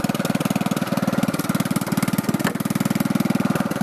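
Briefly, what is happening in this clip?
Riding lawn tractor engine running steadily as the tractor is driven over muddy ground and grass.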